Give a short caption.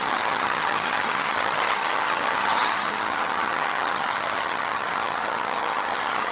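Kittens at play: scattered light taps and scuffs of small paws over a steady background hiss.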